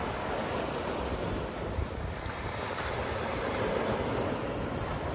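Sea surf washing onto a rocky shore in slow swells, with wind rumbling on the microphone.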